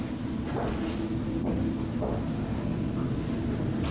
Washington Township, NJ, USA - 2 Jamie Drive
This is a recording of a busy night at a regular family household.